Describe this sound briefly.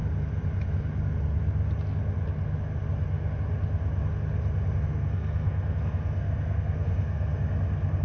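Wellboat's engines running as it manoeuvres onto the berth: a steady, unbroken low rumble.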